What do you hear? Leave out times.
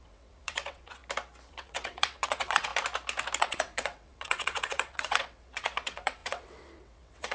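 Typing on a computer keyboard.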